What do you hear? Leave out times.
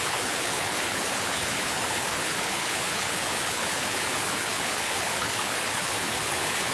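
Steady rain falling, an even hiss with no single drops standing out and no change in strength.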